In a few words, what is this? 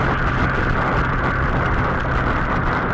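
motorcycle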